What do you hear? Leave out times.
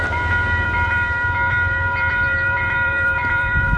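Metro-North commuter train passing close by: a low engine rumble.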